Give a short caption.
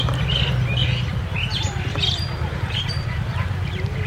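Small birds chirping in the background, many short calls and quick rising and falling notes, over a steady low hum.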